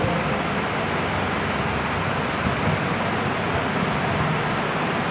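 Steady, even hiss of background noise, with no distinct sounds in it.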